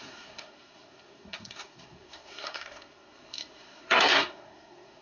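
Small clicks and rattles of a compact camera's battery compartment being opened and its AA batteries taken out, then one short, loud clatter about four seconds in as the batteries are put down on a granite countertop.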